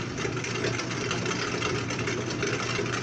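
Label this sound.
pellet mill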